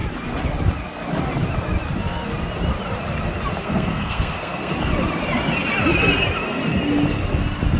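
Outdoor ambience of a busy pedestrian promenade heard while walking: a continuous uneven low rumble with scattered voices of passers-by.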